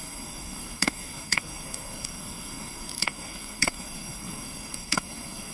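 Five sharp clicks of a computer mouse button, in two quick pairs about half a second apart and then a single one, over faint room hiss.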